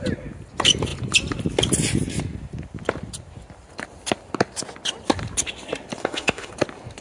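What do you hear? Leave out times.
Tennis rallies on an outdoor hard court: sharp pops of racket strings striking the ball and the ball bouncing, trading back and forth between two players.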